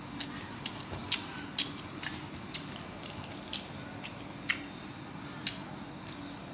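A few scattered sharp light clicks and taps, irregularly spaced, over a steady low background hum.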